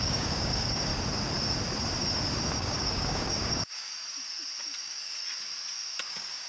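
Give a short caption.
Insects, likely crickets, singing in a steady high-pitched drone over a low, noisy rumble.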